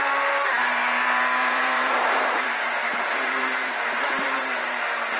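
Proton Satria S2000 rally car's 2-litre four-cylinder engine running hard at high revs, heard from inside the cabin. A quick gear change comes about half a second in, then the engine pulls on steadily.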